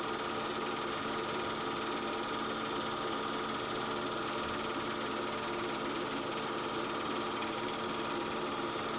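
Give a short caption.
Film projector running with a steady mechanical whir and clatter that holds the same pitch throughout.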